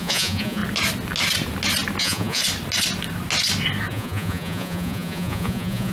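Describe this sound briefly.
A cat eating from a metal plate.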